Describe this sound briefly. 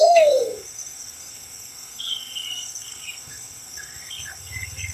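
Crickets keeping up a steady high-pitched drone, with a few faint short chirps.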